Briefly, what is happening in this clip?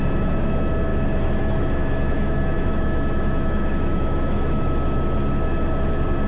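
Helicopter running on the ground with its rotor turning, heard from inside the cabin. A steady turbine whine with several high tones sits over a low, fast, even rotor beat.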